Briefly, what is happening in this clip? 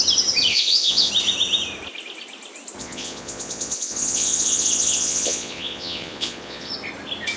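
Birds chirping and twittering in repeated short phrases, with insects chirping behind them: a rural outdoor ambience.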